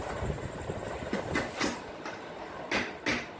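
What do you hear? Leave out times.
Hammer tapping plastic corner joiners into the channels of a mosquito-net window frame.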